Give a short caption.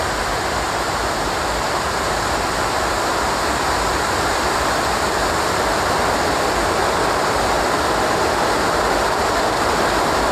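A row of firework ground fountains spraying sparks with a steady rushing hiss that slowly grows louder.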